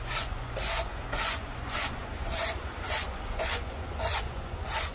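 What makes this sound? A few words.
broom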